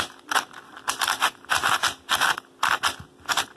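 Magnetic YuXin Little Magic 4x4 M speedcube being turned in quick repeated moves: short bursts of plastic layers scraping and clicking, about two or three a second. The turning is sandy and scratchy, typical of a new cube that is dry out of the box.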